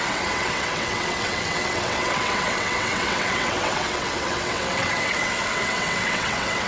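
AEG Ultimate 8000 cordless stick vacuum running steadily with its hard-floor nozzle on tile: a constant rush of suction air over a steady high motor whine, with a couple of brief clicks near the end.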